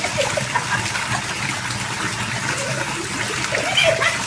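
Steady trickling of water in a koi pond.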